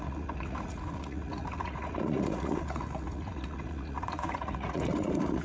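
Gevalia KA-865MW drip coffee maker percolating as it brews plain water: a steady low bubbling hiss with two louder gurgling spurts, about one and a half and four and a half seconds in, as the heater pushes hot water up to the drip head.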